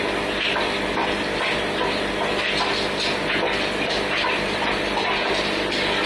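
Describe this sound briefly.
Steady mains-type hum from aquarium equipment.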